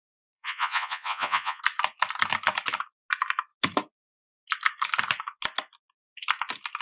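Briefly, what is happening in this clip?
Typing on a computer keyboard.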